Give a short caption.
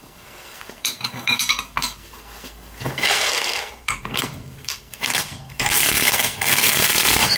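A wrench turning the centre bolt of a flywheel puller on a Yamaha XT600 single-cylinder engine to draw the magneto flywheel off the crankshaft: scattered metallic clicks and clinks.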